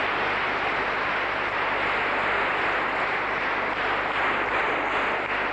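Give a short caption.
An audience applauding steadily, many hands clapping at once in a dense, even patter.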